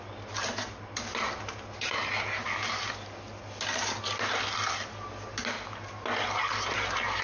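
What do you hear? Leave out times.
Spoon stirring granulated sugar into chopped cooked peaches in a stainless steel pot, knocking and scraping against the pot in irregular strokes as the sugar is mixed in for jam.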